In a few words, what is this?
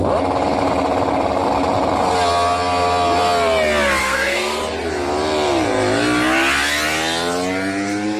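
motorcycle engine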